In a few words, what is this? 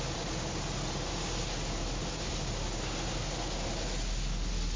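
rumble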